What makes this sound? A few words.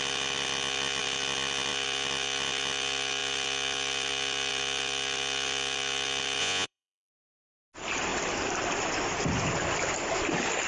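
floodwater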